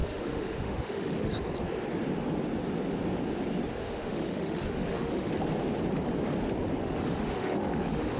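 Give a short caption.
Ocean surf breaking and washing up a sandy beach in a steady wash of noise, with wind rumbling on the microphone and a few faint ticks scattered through it.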